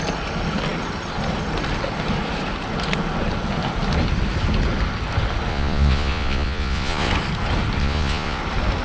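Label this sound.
wind noise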